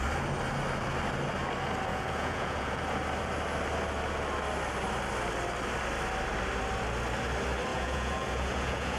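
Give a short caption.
Diesel dump truck engines running steadily as the trucks tip soil.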